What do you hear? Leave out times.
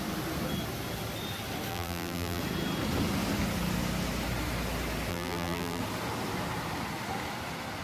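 Road traffic: vehicles running under a steady, dense hiss.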